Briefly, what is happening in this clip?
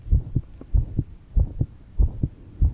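Human heartbeat heard through a stethoscope: fast, closely spaced thumps at an uneven rhythm. The beat is very irregular, with skipped and extra beats (PVCs) after heavy caffeine and exertion.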